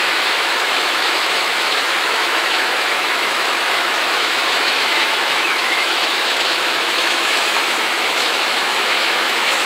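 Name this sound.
ambient noise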